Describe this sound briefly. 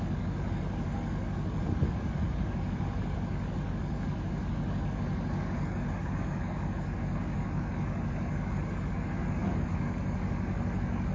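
Grey Ferguson (TEF20) tractor's four-cylinder diesel engine idling steadily with the tractor standing still.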